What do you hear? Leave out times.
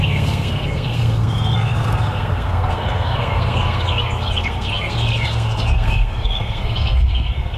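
Birds calling in repeated short phrases, group after group, over a strong uneven low rumble.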